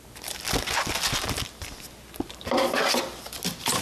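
Crinkling and rustling of a plastic comic-book bag being handled. It comes in two spells of irregular crackles, each a little over a second long.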